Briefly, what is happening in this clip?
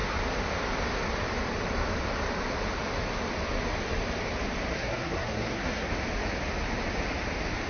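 Steady, unbroken rush of a large waterfall, the Akumersu Falls, dropping a heavy volume of water.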